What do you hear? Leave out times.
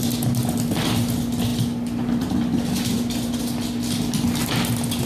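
Pomeranian puppy's claws pattering and scrabbling on a hardwood floor.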